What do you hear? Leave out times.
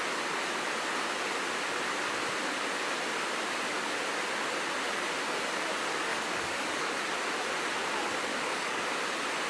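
Waterfall cascading over rocks: a steady, even rush of falling water.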